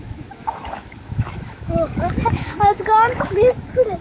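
Water splashing around bare feet wading in a shallow stream. In the second half a high voice cries out in short rising and falling calls as she slips and catches herself on a rock.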